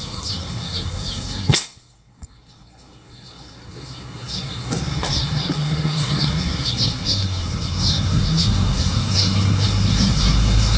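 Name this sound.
air rifle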